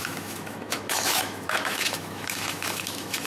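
Crinkling and rustling of single-serve protein powder packets being handled, torn and shaken out over a stainless steel bowl, in a string of short irregular rustles.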